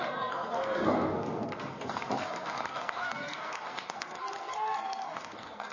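Raised voices shouting during a women's pro-wrestling bout, over scattered short sharp claps and thuds.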